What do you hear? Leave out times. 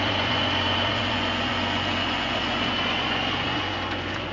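Diesel engine of a semi truck running as the tractor-trailer rolls slowly by, a steady low engine note with a thin high whine over it for most of the time.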